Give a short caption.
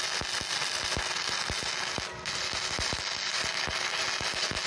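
Stick-welding arc from a Multipro EG 200A SC inverter welder, burning a 4 mm electrode at about 200 amps: steady crackling and sizzling laced with sharp pops.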